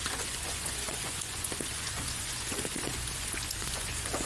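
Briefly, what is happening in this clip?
Steady rain falling, with many separate drops heard as small clicks over an even hiss.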